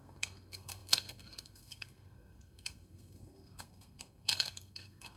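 Metal screwdriver clicking and scraping against the brass cylinder bores of a pressure washer pump head while prying at the piston seals, with a few sharper clicks, the loudest near the end.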